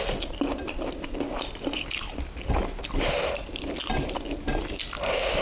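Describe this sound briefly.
Fingers squishing cooked rice into paneer gravy and crushed roasted papad on a plate, heard close up. It is a continuous run of wet squelching broken by many small crisp crackles from the papad pieces, with occasional clicks against the plate.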